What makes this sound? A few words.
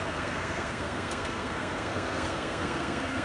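airplane cabin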